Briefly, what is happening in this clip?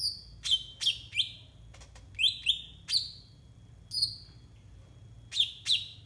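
Kolibri ninja (Van Hasselt's sunbird) singing.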